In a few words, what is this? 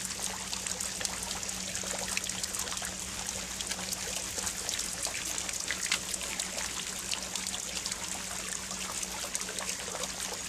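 trickling water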